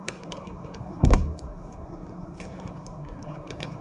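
Small clicks and taps of a 9-volt battery and its wire snap connector being handled at a garage door keypad's plastic battery compartment, with one louder knock about a second in.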